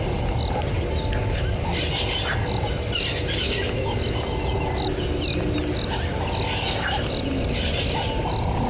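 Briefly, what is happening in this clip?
Daytime bushveld ambience: several birds chirping and calling throughout.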